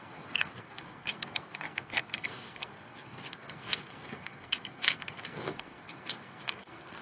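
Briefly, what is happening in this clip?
Handling noise from a folding camp chair being unpacked and put together: nylon fabric rustling, aluminium poles clicking and scraping, and footsteps on dry leaf litter.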